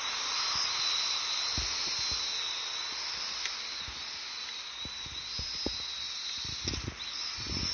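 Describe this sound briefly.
A small UDI RC quadcopter's motors and propellers whine high-pitched as it flies, the pitch wavering as the throttle changes. Scattered short low thumps are mixed in.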